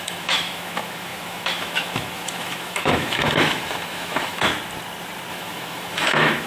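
Irregular light clicks and knocks from handling the touch panel and its controls, with a quick cluster about two and a half seconds in and the loudest knock about six seconds in, over a faint steady hum.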